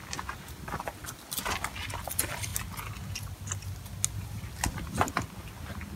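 Footsteps crunching over dry dirt and twigs: irregular crackles and clicks over a low steady rumble.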